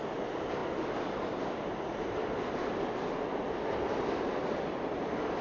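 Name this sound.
subway train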